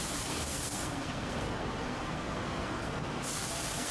Poznan, Batorego housing estate, shopping center - laundry
employee of the laundry ironing a suit with steam iron. hum of the big commercial washing machines, dryers and ventilation system.
Poznan, Poland, 18 August 2013